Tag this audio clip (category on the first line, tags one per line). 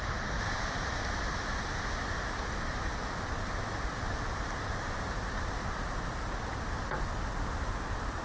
Soundscapes > Nature
soundscape
natural-soundscape